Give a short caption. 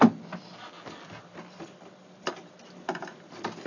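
Scattered knocks and clicks as a person gets up from an armchair, hurries across the floor and works the front door's handle and latch to open it.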